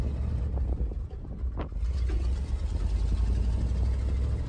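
Ford F-350's 352 V8 running, heard from inside the cab as the truck moves in granny-low first gear. The engine sound dips briefly about a second in, with a single sharp knock just before two seconds, then comes back steady.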